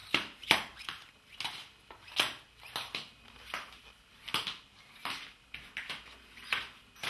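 Footsteps of a toddler shuffling in oversized adult slippers, the loose soles slapping on a hard floor at an uneven walking pace, about one step every half to three-quarters of a second.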